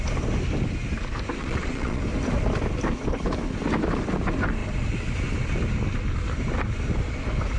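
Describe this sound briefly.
Wind buffeting an action camera's microphone during a fast mountain-bike descent on a dirt trail, mixed with the steady rumble and rapid clattering of the bike and tyres over rough ground.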